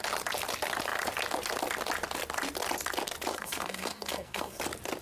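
A group of people clapping, a fast irregular patter of hand claps that thins out near the end.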